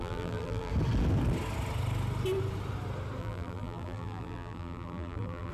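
Road traffic: motor vehicles running past, one passing close about a second in, with a short horn beep about two and a half seconds in.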